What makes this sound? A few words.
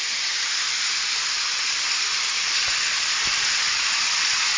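stream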